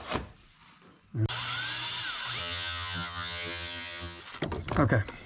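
Harbor Freight Chicago Electric close-quarters drill drilling a pilot hole through the car's steel firewall. The drill starts abruptly about one and a half seconds in and runs steadily with a whine that rises and falls as the bit bites. It eases off and fades out near the end.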